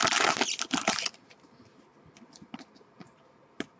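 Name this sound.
card pack wrapper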